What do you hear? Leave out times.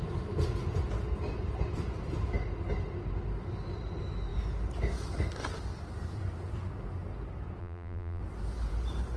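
A JR Freight train hauled by an EH200 electric locomotive running past on the rails: a steady low rumble of wheels and wagons with scattered clicks, slowly fading.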